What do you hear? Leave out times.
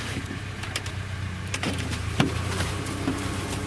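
A vehicle engine running steadily at low revs, with scattered clicks and knocks over it.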